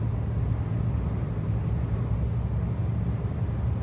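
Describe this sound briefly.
Scania V8 diesel truck engine running on the road, a steady low drone over tyre and road noise.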